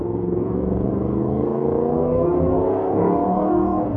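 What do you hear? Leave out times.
Yamaha R1's inline-four engine through an Akrapovic full-system exhaust under riding load. The pitch climbs under acceleration and drops sharply at each gear change, several times over.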